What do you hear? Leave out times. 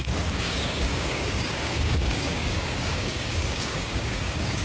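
Wind rumbling on the microphone over a steady hiss, with faint, short, high bird chirps scattered throughout.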